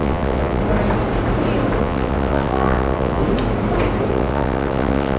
Čevljarska ulica, Koper - cafe outside, narrow street
street ambience, stony paths, afternoon, cold day, first words into red notebook in Koper